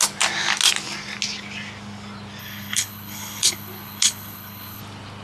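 A quick run of sharp clicks and taps, then a few single clicks spaced about half a second to a second and a half apart, over a steady low hum.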